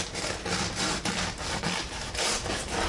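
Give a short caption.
Bread knife sawing back and forth through the crust of a 2-pound bread-machine loaf.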